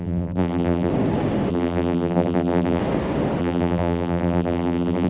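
A pickup truck driving on a snowy road: a low rumble of engine and road noise, which less than a second in gives way to a much louder, even rush of wind on the microphone mixed with tyre noise.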